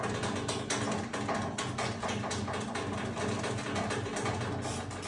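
Buttons on a Faber kitchen chimney's control panel being pressed, giving a run of irregular clicks and taps over a steady low hum.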